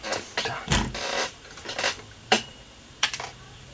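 A string of faint clicks and taps from small objects handled on a workbench as a tube of superglue is picked up, with a soft thump and a longer rustle about a second in.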